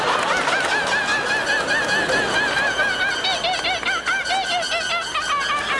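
A man's uncontrollable, high-pitched laughter, held on and on in quick wavering pulses, with a studio audience laughing along.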